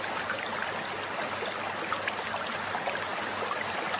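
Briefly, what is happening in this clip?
Flowing water, a steady babbling trickle with many small sharp ticks scattered through it.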